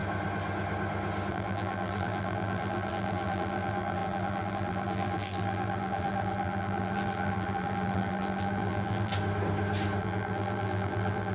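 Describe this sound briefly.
A steady machine hum with a higher whine above it, unchanging throughout, with a few faint clicks.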